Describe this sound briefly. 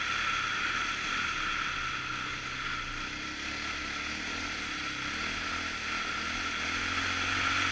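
Polaris Outlaw 525 ATV's KTM-built four-stroke single-cylinder engine running hard under throttle while riding on a snowy trail.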